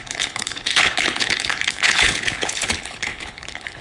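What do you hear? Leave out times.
Foil wrapper of a basketball trading-card pack crinkling as it is torn open by hand.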